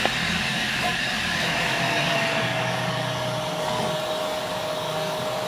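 HyperCube CoreXY 3D printer running a print: steady hiss of its cooling fans, with a steady whine joining in about one and a half seconds in as the print head moves.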